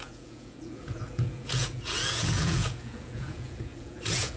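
Cordless drill-driver running in short bursts, backing screws out of a hand blender's housing: a run of about a second starting two seconds in, and another near the end.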